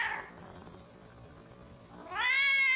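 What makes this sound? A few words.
cat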